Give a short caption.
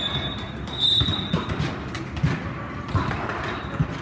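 Volleyballs being struck and bouncing in a large echoing hall.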